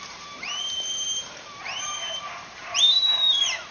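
Three whistled herding commands to a working border collie. Each is a held high note of about a second that slides up at its start; the third is the highest and loudest and steps down in pitch before it ends.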